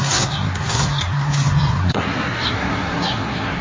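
Outdoor background: footsteps on gravel over a low steady hum that cuts off abruptly about halfway through, with a few short, high bird chirps.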